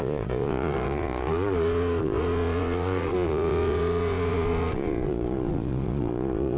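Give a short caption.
Yamaha MX King's single-cylinder engine, bored up to 170 cc, accelerating hard through the gears, its pitch climbing and dropping back at each shift.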